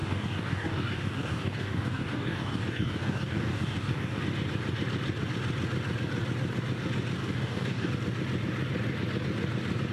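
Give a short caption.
Model Amtrak Genesis diesel locomotives' sound-decoder engine rumbling steadily as the model train rolls past, with the cars running along the track and a faint high whine slowly rising in pitch.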